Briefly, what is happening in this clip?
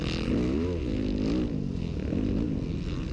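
Yamaha YZ250F four-stroke single-cylinder motocross engine with a full FMF titanium exhaust, revving up and falling off again and again as the throttle is opened and closed around the track.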